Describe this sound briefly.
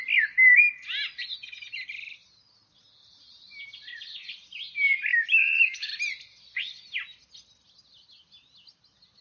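A songbird singing in repeated phrases of quick whistled and twittering notes.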